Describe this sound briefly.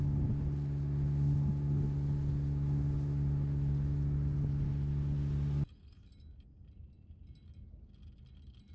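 Fishing boat's outboard motor running under way, with wind and water rush.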